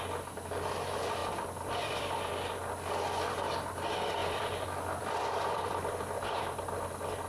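Radio-control servo whirring as it drives a model's balsa aileron up and down through its push rod linkage. It comes in several short runs and stops near the end.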